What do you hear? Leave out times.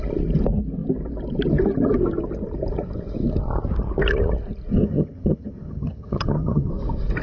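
Scuba diver breathing through a regulator underwater.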